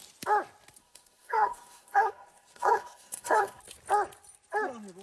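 Coonhounds barking treed, a steady run of short barks about one every two-thirds of a second: the sign that the dogs have a raccoon up the tree.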